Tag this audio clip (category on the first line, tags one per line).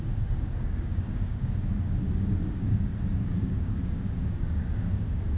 Soundscapes > Nature
field-recording
natural-soundscape
modified-soundscape
weather-data
data-to-sound
phenological-recording
Dendrophone
soundscape
nature
alice-holt-forest
raspberry-pi
sound-installation
artistic-intervention